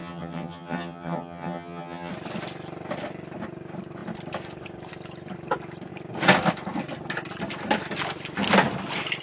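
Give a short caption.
A fishing boat's engine drones steadily underway.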